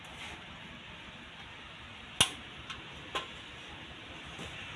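Aluminium wok set down on a stove top: one sharp clank about halfway through, then two lighter knocks.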